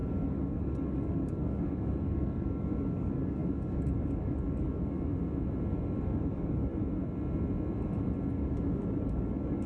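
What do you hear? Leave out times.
Steady jet engine and airflow noise heard from inside the cabin of an Airbus A320 in flight after takeoff. It is a broad, even rumble with a low hum and a few faint, steady whining tones above it.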